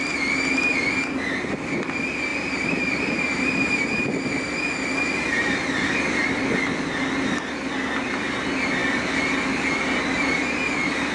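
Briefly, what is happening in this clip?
Steady, loud hum of a large car ferry's engines and deck machinery during unmooring.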